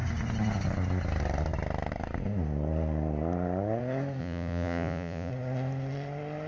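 Rally car engine at high revs as it passes on a gravel stage, with gravel spray in the first half. The revs drop sharply about two seconds in, then climb, dip once at a gear change, and climb again as it accelerates away.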